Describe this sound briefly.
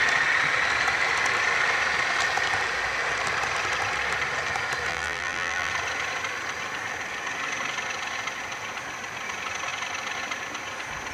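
DCC sound-decoder engine sounds from a model Class 40 diesel passing with a train of coaches: a whine like an English Electric turbocharger whistle over the engine note.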